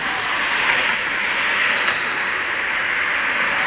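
Steady road traffic noise from cars passing on a city street.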